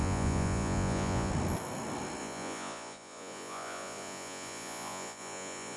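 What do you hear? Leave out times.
Steady roar of city street traffic noise.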